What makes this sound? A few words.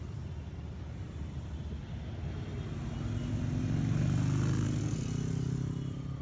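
motorcycle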